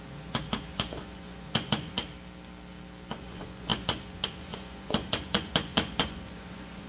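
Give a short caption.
Writing on a board during a lecture: scattered sharp taps and clicks.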